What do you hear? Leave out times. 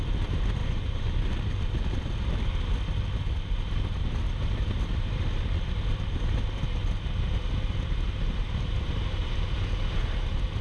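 2008 Yamaha Roadliner's air-cooled V-twin running steadily at highway cruising speed, mixed with steady wind rushing past the bike.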